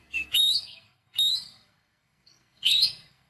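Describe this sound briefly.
Cucak keling biru songbird calling repeatedly with short, sharp upswept chirps, the female oriental magpie-robin (kacer) calls it imitates, with a few quick runs of descending notes in between.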